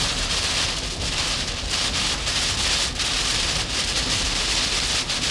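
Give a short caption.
Heavy tropical-storm rain and wind pelting a moving vehicle's windshield, heard from inside as a steady loud hiss with a low rumble underneath.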